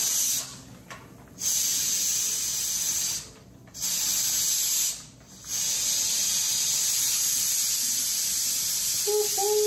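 Stovetop pressure canner venting steam through its vent pipe as the regulator weight is held up, letting off the pressure left after processing. It comes as a few bursts of loud hissing, then settles into a steady hiss from about five and a half seconds in. A short steady tone sounds about nine and a half seconds in.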